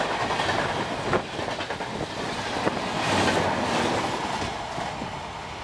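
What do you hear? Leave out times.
WAP-4 electric locomotive's low-tone horn.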